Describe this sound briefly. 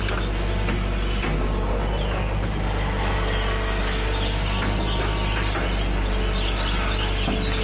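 Hitachi 120 hydraulic excavator working, heard from the operator's cab: the diesel engine runs with a steady low drone, a hydraulic whine comes and goes as the boom and bucket move, and there are scattered light knocks.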